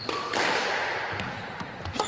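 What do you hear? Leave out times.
Squash rally.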